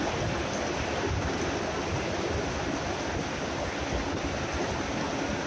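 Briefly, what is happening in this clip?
Tropical rain falling steadily, an even hiss with no let-up.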